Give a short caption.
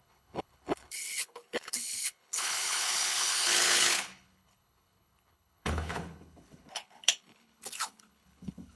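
Power drill: two short blips.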